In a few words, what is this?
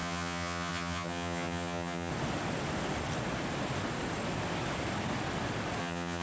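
weir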